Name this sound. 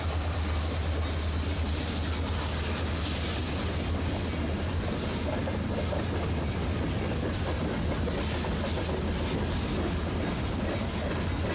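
freight train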